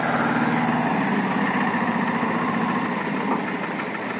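Diesel engine of a Mahindra Jivo 225 DI mini tractor running under load as it hauls a heavily loaded sugarcane trolley; the engine note drops a little about half a second in and then fades slowly.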